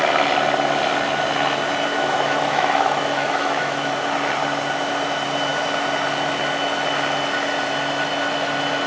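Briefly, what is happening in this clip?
A jet airplane passing overhead.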